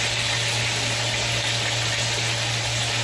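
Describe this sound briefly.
Steak frying in butter in a tilted frying pan, a steady sizzle, over a steady low hum.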